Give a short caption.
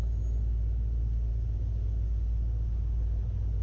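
City street traffic: a steady low rumble.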